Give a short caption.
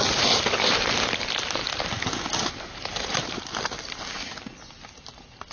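Dry leaf litter on the forest floor crackling and rustling as it is handled and trodden while mushrooms are picked, with a few sharp snaps.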